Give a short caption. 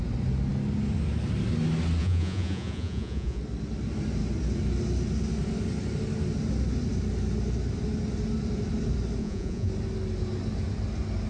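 Ride noise inside a moving city bus.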